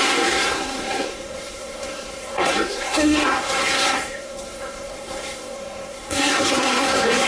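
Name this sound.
liquid pouring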